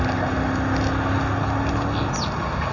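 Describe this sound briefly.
A motor vehicle's engine running.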